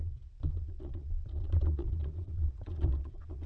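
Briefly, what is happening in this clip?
A hooked fish thrashing at the surface beside a kayak: irregular splashing and slaps of water over a heavy low rumble.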